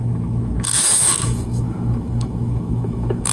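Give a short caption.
A nylon zip tie is ratcheted tight around a tachometer's pickup wire on the spark plug lead. There are two quick zipping rasps.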